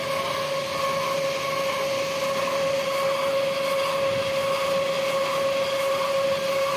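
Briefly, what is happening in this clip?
Stone-crusher plant and its loading conveyor running: a loud, steady mechanical drone with a constant humming tone, as crushed stone pours off the belt into a tipper truck.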